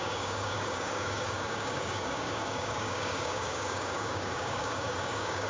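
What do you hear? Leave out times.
Steady loud turbine noise from a military cargo jet on the ground: a continuous rush with a high, unchanging whine over it.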